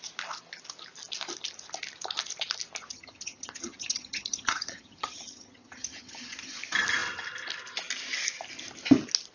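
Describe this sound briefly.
A mother cat and her kittens chewing and lapping wet cat food from a plate, a steady run of small wet smacking and clicking sounds.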